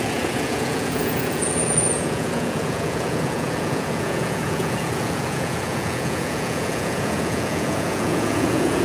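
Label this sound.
bus engine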